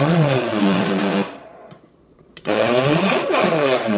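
Stepper motors in both SteppIR UrbanBeam element housing units whining as they drive the antenna element tapes together on a controller motor test. They run in two spells: one stops about a second in, the next starts about two and a half seconds in, and in each the pitch glides as the motors speed up and slow down.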